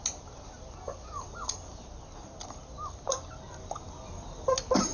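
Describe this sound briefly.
Someone eating small crunchy fruit.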